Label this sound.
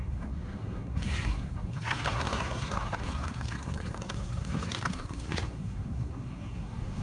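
pouring water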